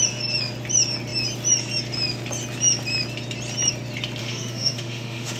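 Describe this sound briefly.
Newly hatched quail chicks peeping.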